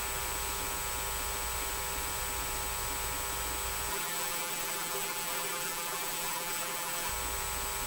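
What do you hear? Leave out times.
Steady electrical hum: a set of fixed whining tones over a faint hiss, unchanging throughout, with no speech.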